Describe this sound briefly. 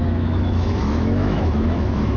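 Can-Am Renegade 1000 ATV's V-twin engine running at speed, heard from the rider's seat, its pitch rising and falling with the throttle.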